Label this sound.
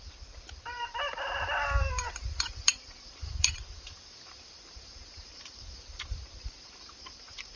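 rooster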